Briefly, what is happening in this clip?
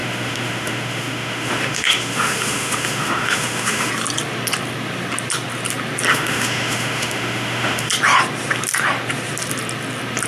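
Open-mouthed chewing of a mouthful of carrot cake cupcake with cream cheese frosting, with irregular sharp mouth clicks.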